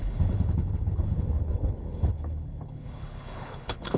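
Cabin sound of a 2015 Porsche Cayman S creeping with the wheel turned: a low, uneven judder with a few faint knocks as the front tires skip, then a sharp click near the end. The owner puts the skipping down to cold summer tires on a light-fronted mid-engine car, the inside front tire having almost no contact patch.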